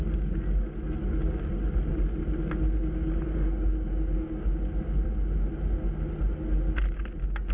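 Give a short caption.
Wind buffeting a handlebar-mounted action camera's microphone as it rides over brick paving.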